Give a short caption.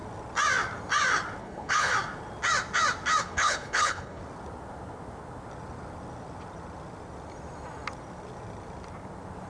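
Crow cawing.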